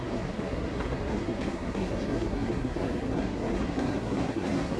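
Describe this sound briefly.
Freight train cars rolling past: a steady rumble of steel wheels on rail, with clicking as the wheels cross rail joints.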